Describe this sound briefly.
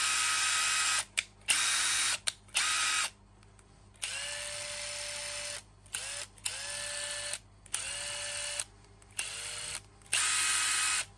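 Makita XDT15 18V brushless impact driver run unloaded in many short trigger pulls. Each time the motor whines up to speed, holds briefly and stops.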